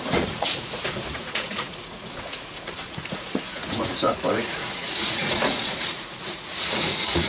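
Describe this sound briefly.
Rustling and scattered knocks and clinks as someone moves about on straw and handles things off camera.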